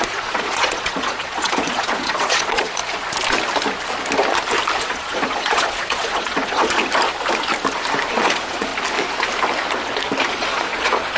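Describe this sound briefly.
Choppy lake water lapping and splashing, with many small irregular splashes over a steady hiss.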